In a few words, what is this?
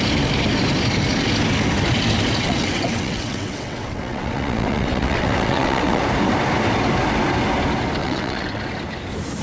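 train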